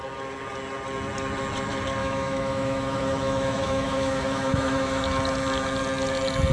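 Motor of a 1/8 scale wooden racing runabout R/C boat running at a steady pitch as the boat passes close, growing louder. A few low thumps near the end.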